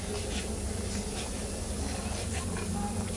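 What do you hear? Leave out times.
A baby sucking juice from a plastic feeding bottle: faint soft clicks and smacks over a steady low hum.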